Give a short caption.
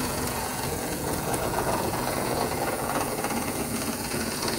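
Lima OO gauge model GWR diesel railcar running slowly on its track: a steady hum and whir from its small electric motor and running gear.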